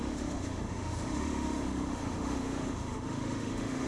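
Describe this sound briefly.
Trail motorcycle engine running at steady low revs while riding over a rough, stony track.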